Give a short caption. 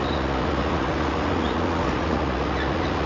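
Tractor engine running steadily, powering the feed mixer's hydraulic front conveyor as its freshly re-centered and re-tightened belt is test-run: an even, low machine hum with no knocks.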